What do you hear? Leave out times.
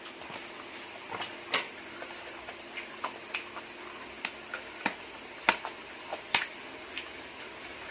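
A metal fork clicking against a serving dish while picking through glass noodles.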